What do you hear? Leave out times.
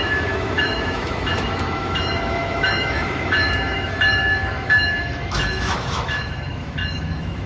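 Amtrak train with a Siemens ACS-64 electric locomotive rolling past with a steady wheel rumble.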